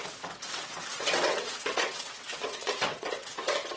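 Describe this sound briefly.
Clear plastic bag crinkling as it is handled and pulled open, with a few sharp plastic clicks from the toys and case being handled.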